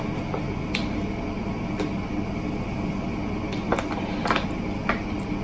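A few faint, short clicks and crinkles from a plastic water bottle being picked up, handled and set back down on a table, over a low steady hum.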